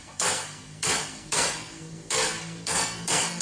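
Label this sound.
barista equipment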